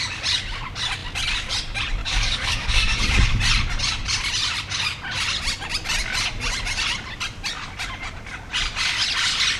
Calle Lavadero, Humanes de Madrid, Madrid, España - Grupo de Cotorras Argentinas [Myiopsitta monachus]
Grupo de cotorrillas cotorreando un rato! Pasé cerca y escuché a un grupo de aves muy escandalosas ellas... resultaron ser Cotorras Argentinas [Myiopsitta monachus]. Las grabé en su rato de charla.